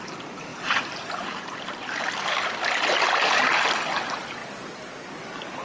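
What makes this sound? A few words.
dog swimming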